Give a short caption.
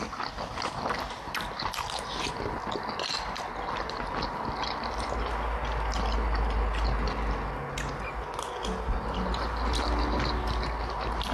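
Close-miked chewing of noodles in meat sauce, with scattered light clicks and scrapes of forks on plates.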